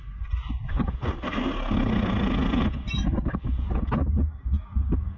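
Hand tools knocking and clanking on a car's suspension underneath the vehicle, with a dense hissing burst lasting about a second and a half near the middle.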